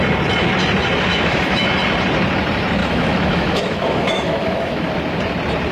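Tram running on street rails: a steady rumble and rattle of wheels and motor, with a sharp click about three and a half seconds in. The sound cuts suddenly to a quieter rumble near the end.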